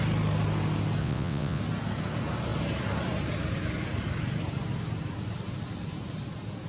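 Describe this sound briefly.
Road vehicles passing, their engine hum and tyre noise swelling and fading.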